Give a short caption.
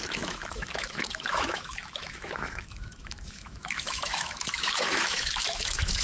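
Shallow muddy water splashing and sloshing in irregular bursts as arms grope under a rock in a pool, with trickling and dripping between.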